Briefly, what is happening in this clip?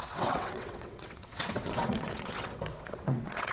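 Plastic packaging wrap crinkling and rustling as it is handled and lifted out of an air filter housing with a wrapped filter cartridge.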